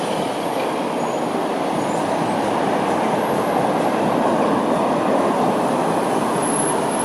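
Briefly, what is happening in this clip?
Steady road traffic noise.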